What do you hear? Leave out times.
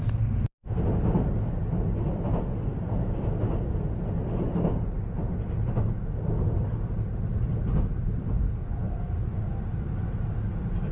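JR Haruka airport express train running, heard from inside the carriage: a steady low rumble of wheels on track.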